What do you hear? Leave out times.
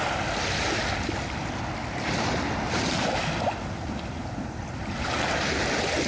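Small waves of a calm Mediterranean sea lapping and washing up onto a sand-and-pebble beach.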